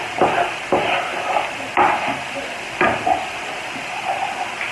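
Wooden spatula stirring cream sauce in a frying pan. It knocks sharply against the pan about five times in the first three seconds, then turns to softer scraping.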